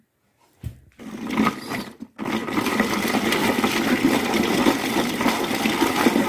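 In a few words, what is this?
vegetable chopper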